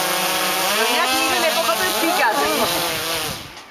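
Quadcopter drone's propellers whirring close by with a hiss of prop wash. Their pitch wavers up and down as it hovers low over a raised hand and is caught, and the motors stop near the end.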